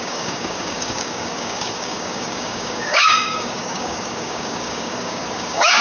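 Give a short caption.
Puppy barking.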